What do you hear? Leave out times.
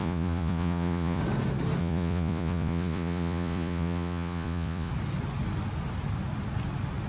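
Steady low outdoor rumble.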